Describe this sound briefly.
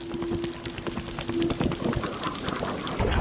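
Footsteps on a woodland path covered in dry fallen leaves, a quick irregular run of soft crunches.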